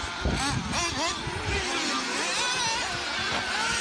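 Small nitro engines of several 1/8-scale RC off-road buggies running loud, their high pitches rising and falling as they rev through the track, with a low thump about half a second in.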